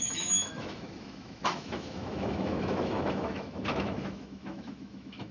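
Enshu Railway 30-series electric train under way, heard on board: its nose-suspended traction motors make a steady low hum with a held tone over the running noise. A brief high squeal comes under half a second in, and sharp knocks come about one and a half and three and a half seconds in.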